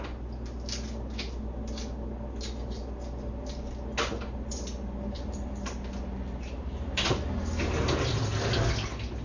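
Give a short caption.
Scattered light clicks and taps of kitchen handling.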